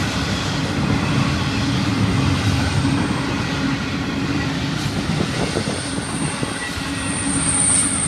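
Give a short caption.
Double-stack intermodal container cars of a Florida East Coast Railway freight train rolling past with a steady rumble of wheels on rail.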